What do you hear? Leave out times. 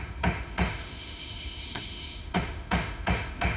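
Hammer blows nailing up soffit at the eave, in four runs of quick, evenly spaced strikes with short pauses between them.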